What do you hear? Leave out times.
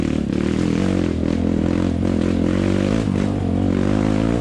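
Single-cylinder dirt bike engine pulling up a rough trail, its pitch rising and falling again and again with the throttle, with knocks and rattles from the bike going over rocks and ruts.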